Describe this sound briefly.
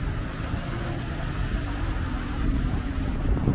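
Street traffic.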